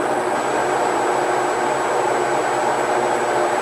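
Steady low background hiss of room noise, with no distinct event.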